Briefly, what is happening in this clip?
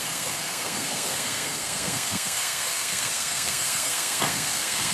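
Steam hissing from a Great Western 1500 class pannier tank locomotive, No. 1501, as it approaches slowly and draws alongside. The hiss grows steadily louder as the engine comes nearer.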